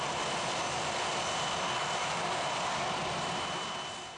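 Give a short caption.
Airbus A320-214's CFM56-5B jet engines running at taxi power, a steady rush with a faint high whine.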